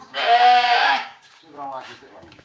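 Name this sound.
goat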